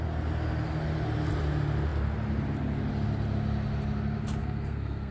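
A motor vehicle's engine running at a steady idle, a low even hum that eases off near the end.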